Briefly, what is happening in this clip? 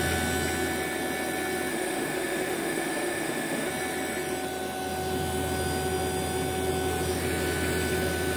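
Fieldpiece VP85 8 CFM vacuum pump running steadily with a constant hum and whine, pulling a deep vacuum on an empty refrigerant recovery tank, down to under 300 microns.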